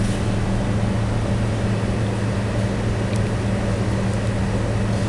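Steady mechanical hum: a constant low drone with a higher tone above it over a light hiss, unchanging in level.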